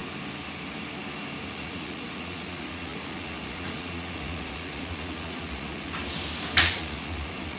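Sheffield Supertram tram running along the line, heard inside the saloon: a steady low rumble of wheels and traction, with a single sharp knock about six and a half seconds in.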